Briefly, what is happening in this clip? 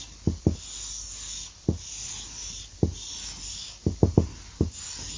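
Marker pen drawing on a whiteboard: faint hissing strokes, with light taps as the tip meets the board a dozen or so times, a few clustered close together near the two-thirds point.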